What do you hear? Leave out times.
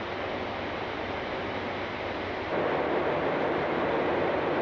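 Steady interior noise of a Boeing 747-8 freighter's flight deck: a constant rush of air with a low hum underneath.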